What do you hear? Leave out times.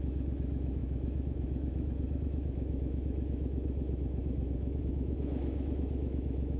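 Triumph Scrambler 900's parallel-twin engine through a Zard aftermarket exhaust, idling steadily at a stop.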